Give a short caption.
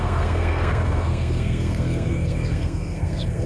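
Outdoor field ambience.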